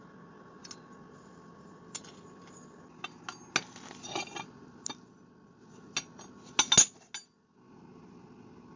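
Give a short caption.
Sharp metallic clinks and knocks as a homemade steel exhaust header and its flange are handled and set down on a concrete floor, over a steady low hum.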